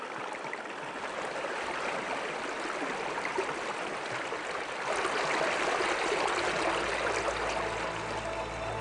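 Small mountain brook flowing and trickling over stones and ice; the rushing gets louder and brighter about five seconds in.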